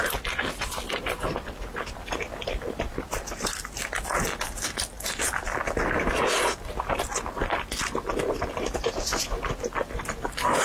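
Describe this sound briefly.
Close-miked eating of crispy fried food: steady crackly crunching and chewing, with louder bites at intervals.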